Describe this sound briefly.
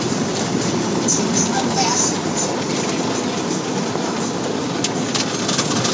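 Automatic car wash heard from inside the car.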